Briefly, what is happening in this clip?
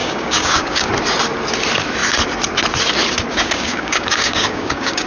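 Hands opening trading-card box packaging, with rustling and crinkling of wrapper and cardboard and light clicks and taps against the table.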